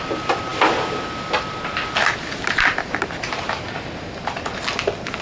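Plastic seven-day pill organizer being handled, giving irregular light clicks and rattles, with a cluster of them about two and a half seconds in.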